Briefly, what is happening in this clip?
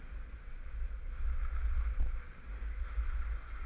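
Wind buffeting the microphone of a helmet-mounted action camera while skiing, a steady low rumble under the hiss of skis sliding on packed snow.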